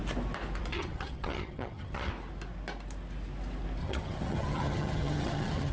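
Sharp clicks and knocks of thin metal rods tapping against the cutting board and the fryer's edge as fishcake paste is slid into the oil, followed from about three and a half seconds in by a steady sizzle of the fishcakes deep-frying in hot oil.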